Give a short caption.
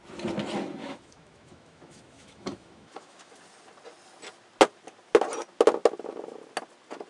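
Small hammer tapping lightly on a drill held in a screw hole, spot-marking hole positions on the spacers.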